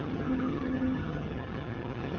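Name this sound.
dirt bike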